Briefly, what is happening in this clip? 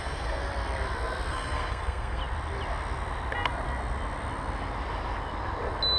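Wind rushing over the onboard camera's microphone with the steady buzz and faint high whine of a Blade mCP X micro helicopter's motors and rotors in flight.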